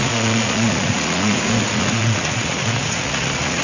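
Steady hiss of heavy rain and rushing water, with a vehicle engine running underneath, its low hum wavering slightly in pitch.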